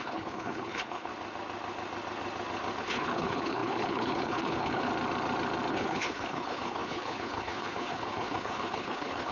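Porsche 718 Cayman GTS's 2.5-litre turbocharged flat-four idling through its sports exhaust with the valves open, just after start-up: the start-up flare dies away at the very beginning and the idle then settles to a steady note. A few faint sharp ticks sound through it.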